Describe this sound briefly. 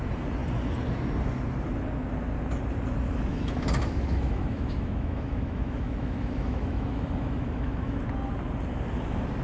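City street traffic.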